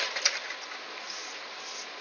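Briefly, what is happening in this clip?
Sharp metallic knocks and clatter over steady outdoor background noise.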